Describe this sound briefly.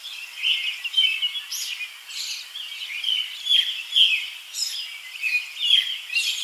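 Small birds chirping and twittering in a busy chorus of many short, high calls, with nothing lower beneath them.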